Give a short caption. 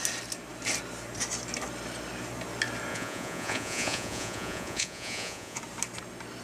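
Fingers handling thin wires and a small plastic battery box on a cutting mat.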